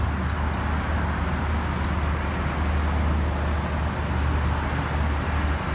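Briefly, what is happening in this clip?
Steady distant road traffic: a continuous city hum with a strong low rumble, even throughout.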